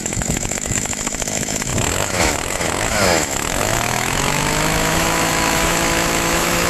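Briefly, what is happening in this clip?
Robin NB2200 small two-stroke brush cutter engine running.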